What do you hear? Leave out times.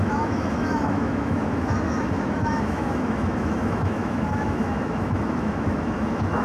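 Light rail train running through an underground station and tunnel, heard from inside the front car: a steady rumble with scattered wheel and track clicks.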